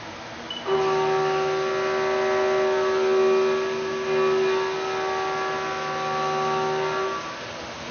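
End mill in a Haas CNC milling machine cutting grade 5 (6-4) titanium under flood coolant, with a steady high-pitched whine over the hiss of spraying coolant. The whine drops out briefly about half a second in, then returns and holds, and weakens near the end.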